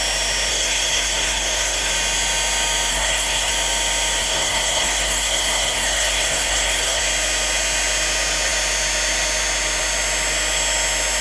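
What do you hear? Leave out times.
Hand-held embossing heat tool switching on.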